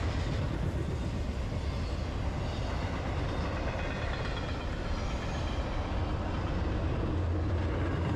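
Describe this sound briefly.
Double-stack intermodal freight train's well cars rolling past at close range: a steady, loud rumble of steel wheels on the rails with some clicking from the wheels.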